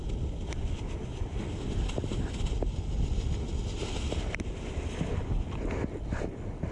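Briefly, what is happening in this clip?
Wind buffeting the microphone in a steady low rumble, with scattered small clicks and the crinkle of a plastic bag being handled.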